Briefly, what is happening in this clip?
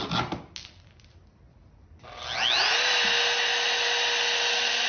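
A Japanese pull saw cutting a red oak board in quick rasping strokes.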